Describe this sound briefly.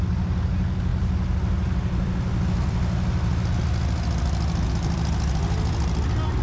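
A threshing outfit at work: a threshing machine belt-driven by a Minneapolis steam traction engine. It gives a loud, steady mechanical rumble.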